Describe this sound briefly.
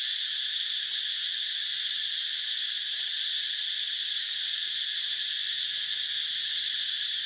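Steady chorus of insects: a dense, unbroken high-pitched drone of several layered pitches that never lets up.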